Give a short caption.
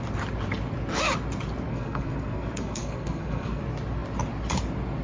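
Small handling noises: scattered light clicks and brief rustles as things are moved about by hand.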